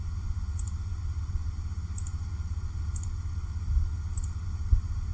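Steady low rumble and faint hiss of the recording's background noise, with a few faint, sharp clicks spread about a second apart, typical of mouse clicks.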